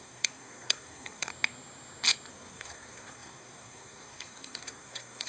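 Small steel hardware clicking against an aluminium carriage plate as a bolt, bearing and lock washer are fitted by hand: a scatter of light, sharp clicks with a slightly louder clink about two seconds in, then softer ticks near the end.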